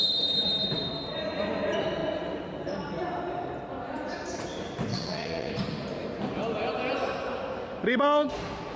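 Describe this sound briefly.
Basketball game noise in an echoing gym.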